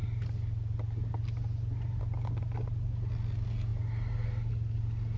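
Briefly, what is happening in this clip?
Steady low drone of a car driving slowly, heard inside the cabin, with a few light clicks and ticks over it.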